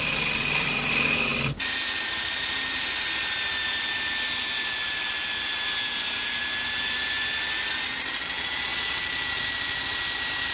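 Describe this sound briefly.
Drill-driven sanding disc rubbing against a spinning juniper vase on a wood lathe, with the drill motor giving a steady whine that wavers a little in pitch.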